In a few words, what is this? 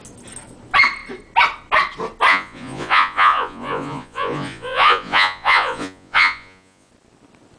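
dog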